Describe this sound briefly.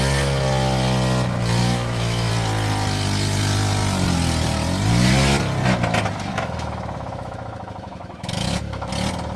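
Engine of a homemade helicopter started up.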